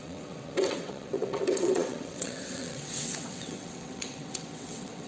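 Handling noise from plugging a cable jack into an input of a Yamaha MG16XU mixing console and pressing its channel buttons: a thump about half a second in, scratchy rubbing, then a few light clicks, over a faint steady hum.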